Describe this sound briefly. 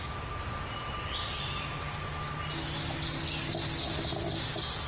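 Several songbirds singing in a spring forest, their songs overlapping.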